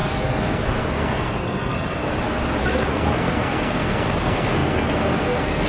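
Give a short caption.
Steady, loud noise of a welding workshop.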